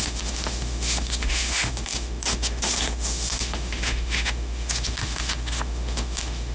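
Trading cards and clear plastic card sleeves being handled: light, irregular scraping, rustling and crinkling of card stock and thin plastic, with scattered small clicks, over a steady low hum.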